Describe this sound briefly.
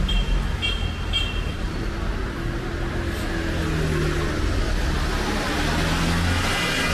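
City street traffic: vehicle engines running close by with a steady low rumble.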